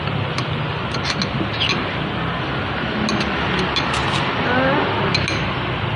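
Steady low background rumble of a busy roadside food stall, with a few light, sharp clinks of a metal spoon against a ceramic bowl scattered through it.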